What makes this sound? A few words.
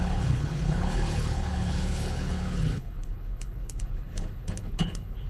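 vehicle engine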